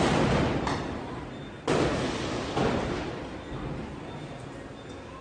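Diwali firecrackers going off. There is a loud bang just after the start, another about one and a half seconds in, a fainter pop about a second later, and a second loud bang near the end. Each bang is followed by an echo that dies away over about a second.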